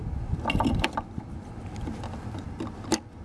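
Hard plastic clicks and scrapes of a halogen headlight bulb and its plastic socket being turned and seated in the headlight housing: a cluster of clicks about half a second in and a single sharp click near the end, over a low background rumble.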